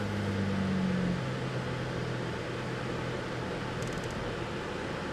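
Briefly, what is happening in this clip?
Car engine and tyre noise heard from inside the cabin while driving: a steady low drone over road rumble.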